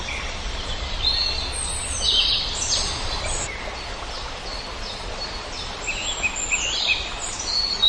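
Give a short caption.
Birds chirping: short high calls, many of them falling in pitch, coming in scattered clusters over a faint, steady low rumble.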